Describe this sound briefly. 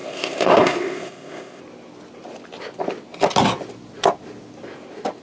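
Wire strippers and pliers cutting and pulling insulation off the thick wires of an old dryer cord.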